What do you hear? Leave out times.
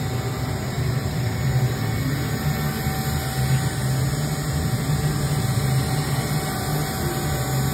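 Dugard Eagle 850 vertical machining centre running a program: a steady machine hum with a wavering low drone as its axes move the spindle head.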